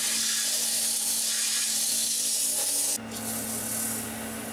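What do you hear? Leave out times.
Wood lathe running with abrasive paper and a sanding pad held against the spinning wood-and-resin workpiece.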